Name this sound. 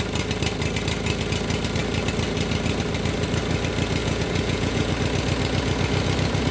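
engine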